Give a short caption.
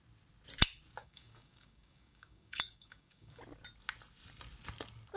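Brushed-chrome Zippo 200 lighter's hinged metal lid being flipped open and snapped shut over and over.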